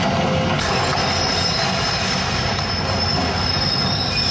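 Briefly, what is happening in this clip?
Hydraulic excavator's diesel engine running steadily while it tears down a brick building, with scattered sharp knocks and cracks of breaking masonry.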